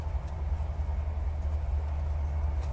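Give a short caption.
Steady low rumble of a passenger train running, heard from inside the carriage.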